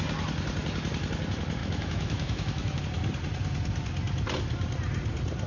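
Single-cylinder diesel engine of a walking tractor (Cambodian kor yon) chugging steadily under way, with one sharp click about four seconds in.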